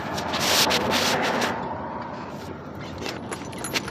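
Phone handling noise inside a car: a loud rubbing rush for about a second, then a few sharp clicks and bumps near the end.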